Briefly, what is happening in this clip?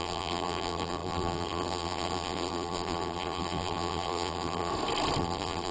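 Muffled, steady rumble of a mountain bike rolling along a paved trail: tyre and road vibration carried through a handlebar-mounted GoPro Hero 2 in its sealed housing, with a faint steady hum under it.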